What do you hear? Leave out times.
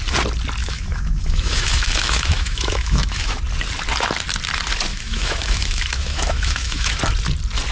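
Water sloshing and splashing irregularly as people wade and work by hand in shallow water, with bursts of heavier splashing.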